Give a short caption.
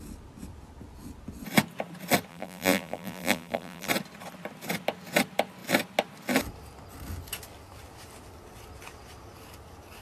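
Hand wood carving.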